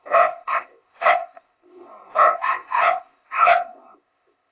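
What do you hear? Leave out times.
Two small dogs barking at a door in a rapid string of short, sharp barks, many coming in quick pairs.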